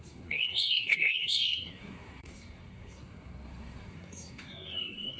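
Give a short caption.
Orange-headed thrush (anis merah) singing: repeated phrases of quick, warbling notes that swing rapidly up and down in pitch, separated by short pauses, over a faint low hum.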